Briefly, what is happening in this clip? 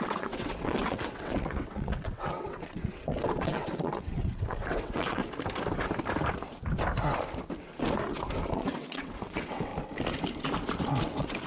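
Mountain bike being ridden over rough, rocky trail.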